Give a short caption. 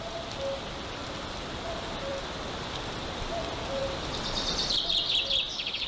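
Steady hiss of rain on the nest-camera microphone.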